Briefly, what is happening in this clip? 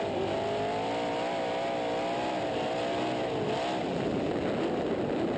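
Onboard sound of a dirt-track sprint car's engine running loud, its pitch rising and falling again and again through the laps.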